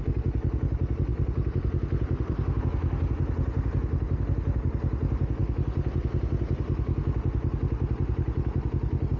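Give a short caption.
Kawasaki Ninja 250R's parallel-twin engine.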